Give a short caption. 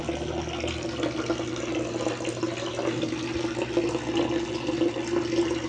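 Water running and splashing steadily into a fish tub, over a steady low hum.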